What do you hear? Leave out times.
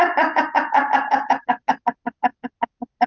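A woman laughing on cue in a laughter-yoga exercise.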